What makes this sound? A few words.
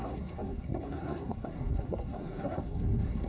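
footsteps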